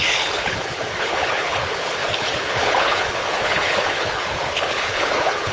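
Strong wind rushing steadily around a fishing bivvy, with a few faint clicks and ticks from hands working at a bait.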